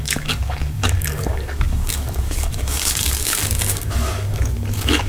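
Close-miked crunching and chewing of crisp, thinly rolled puff-pastry pizza crust, sharp crackles throughout, with a denser burst of crunching about two and a half seconds in.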